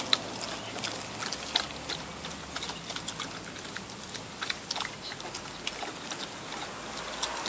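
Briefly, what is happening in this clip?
Dogs eating from their food bowls: faint, irregular crunching and clicking of chewing.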